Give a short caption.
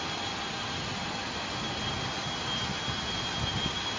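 Cordless drill driving a Crawler scaffold-moving device through its gear reduction while pulling a heavy motor coach under load.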